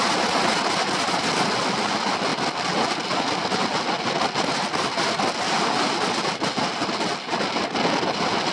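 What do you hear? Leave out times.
Wind rushing over the microphone of a camera on a moving Honda PCX 125 scooter: a steady rushing noise.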